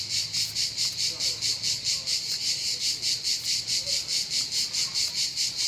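Cicadas singing in a fast, even pulse of about five beats a second, a high-pitched rhythmic chirring that keeps going without a break.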